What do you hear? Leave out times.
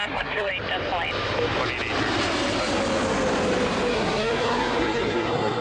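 Boeing 777-300ER's twin GE90 turbofans on final approach, the roar growing louder as the jet comes in low overhead.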